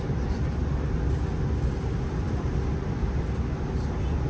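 Cabin noise inside a Class 165 diesel multiple unit running at speed: a steady low rumble of the underfloor diesel engine and wheels on the rails.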